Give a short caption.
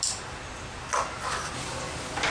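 Scattered small clicks and knocks of hands handling plastic wiring, a connector and trim in a car's engine bay, with faint bird chirps in the background.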